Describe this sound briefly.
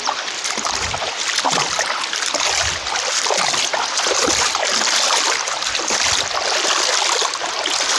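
Shallow river water sloshing and splashing close to the microphone in an irregular run of small splashes, growing a little louder over time.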